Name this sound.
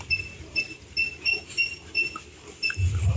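chirping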